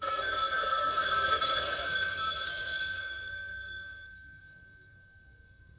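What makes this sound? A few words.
telephone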